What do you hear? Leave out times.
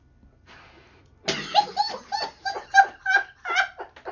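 A man laughing hard in long fits of rapid ha-ha pulses.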